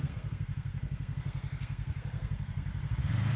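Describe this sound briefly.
Side-by-side UTV engine working under load as the machine crawls up a steep wet rock ledge.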